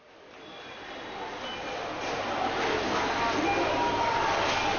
Prisma supermarket, Rovaniemi, Finland - From the counters to the car
Short trip from the counters to the car. Zoom H5 with default X/Y module inside the shopping cart.
Lappi, Manner-Suomi, Suomi, 19 June 2020, ~12:00